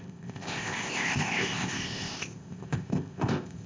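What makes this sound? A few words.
box cutter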